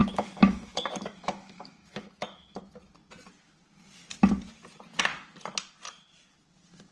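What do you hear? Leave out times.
Irregular clicks, clinks and knocks of a new ignition coil being handled and fitted to a Stihl TS400 cut-off saw's engine beside the flywheel, with small parts tapping against the housing.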